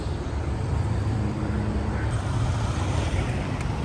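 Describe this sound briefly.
Diesel truck engines running steadily under a continuous wash of freeway traffic noise.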